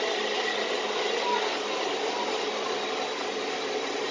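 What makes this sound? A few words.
blender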